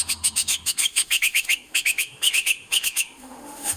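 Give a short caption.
Javan myna (jalak kebo) calling.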